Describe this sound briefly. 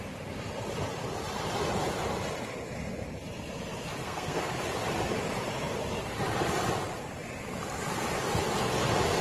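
Small waves breaking on a sandy beach and washing up the shore.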